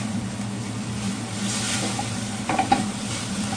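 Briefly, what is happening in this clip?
Wooden spatula stirring and scraping against a stainless steel pot while soy protein and diced tomato fry in it with a light sizzle. The strokes come irregularly.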